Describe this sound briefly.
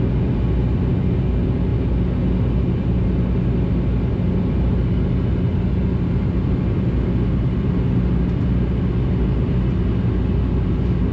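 Steady propeller drone inside the cabin of a De Havilland Canada Dash 8-400, from its two Pratt & Whitney Canada PW150A turboprops. It is a constant low hum of several held tones over a rumble, with no change in power.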